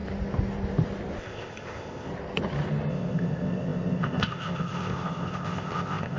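Electric bow anchor winch on a boat switching on with a click about two and a half seconds in, then running with a steady hum as it works the anchor rope, over a fainter steady hum. A second sharp click comes partway through its run.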